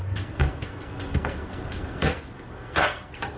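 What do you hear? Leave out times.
Knife chopping through a native chicken.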